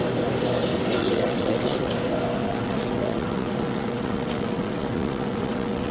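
Steady rush of running water with a low hum underneath, fading slightly.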